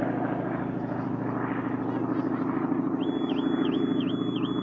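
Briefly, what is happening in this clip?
Noorduyn AT-16 Harvard IIB's Pratt & Whitney R-1340 Wasp radial engine and propeller in flight during an aerobatic display. It is loud throughout.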